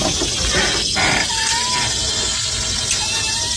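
A cat meowing twice, two short high calls about two seconds apart. Under them are the rustle and knocks of cardboard boxes being handled.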